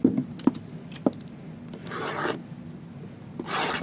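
Clear plastic shrink-wrap being peeled and torn off a hard card box. There are a few sharp clicks from the box being handled in the first second or so, then two short tearing sounds about two and four seconds in.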